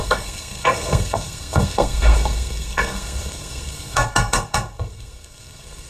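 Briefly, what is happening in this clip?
A spoon stirring and mixing potato fries in a metal pan over the heat, with irregular clicks and scrapes of the spoon on the pan over a faint sizzle.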